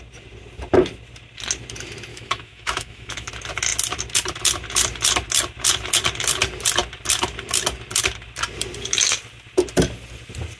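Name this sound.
hand tools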